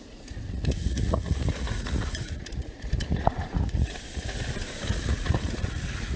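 Mountain bike riding along a dirt trail: tyres rolling over packed dirt and fallen leaves, with irregular knocks and rattles from the bike over bumps, over a steady hiss.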